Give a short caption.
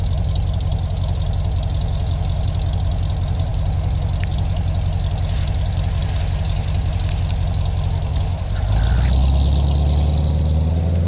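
Modified C7 Corvette Grand Sport's 6.2-litre V8 idling steadily.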